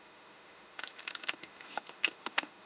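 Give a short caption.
Screwdriver and hands working on a plastic oscilloscope case: scattered clicks, ticks and light plastic knocks as the back-case screws are driven in and the unit is handled.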